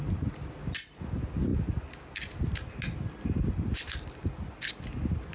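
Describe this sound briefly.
Plastic tripod phone clamp being handled and worked, giving about a dozen sharp, irregular clicks.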